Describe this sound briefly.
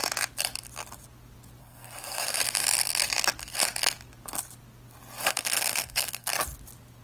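Knife blade slicing through packed kinetic sand, a crisp crunchy crackle on each cut.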